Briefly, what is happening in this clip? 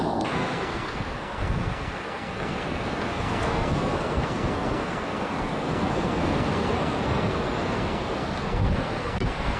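Rough surf breaking and washing up a sandy beach.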